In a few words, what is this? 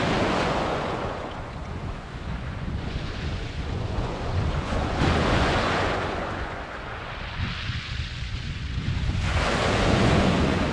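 ocean waves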